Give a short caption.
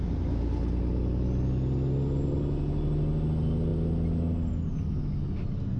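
Peterbilt truck's diesel engine pulling up through the gears: the engine note climbs and drops back with each of several shifts.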